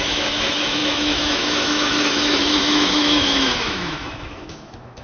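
Countertop blender running steadily, grinding fresh corn kernels with sour cream and salt into güirila batter. It is switched off about three and a half seconds in and its motor winds down with a falling pitch, followed by a few light clicks.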